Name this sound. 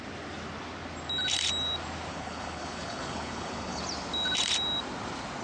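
camera shutter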